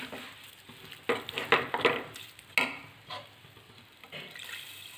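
A metal spatula scraping and stirring thick, grainy besan halwa in a metal kadhai, several quick strokes in the first half and fewer, quieter ones after, with a light frying sizzle under them.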